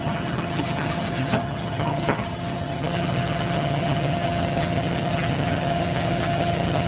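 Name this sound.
machine hum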